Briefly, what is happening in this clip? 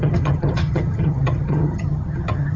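Amiga floppy drives reading and writing during a disk copy: a low rumble with many irregular sharp clicks from the heads stepping track to track.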